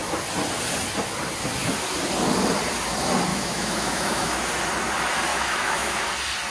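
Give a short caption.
Pressure washer jet hissing steadily as it sprays water onto window frames and glass, the splatter swelling and fading as the spray sweeps across the surfaces.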